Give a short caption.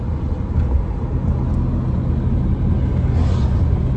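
Car driving, heard from inside.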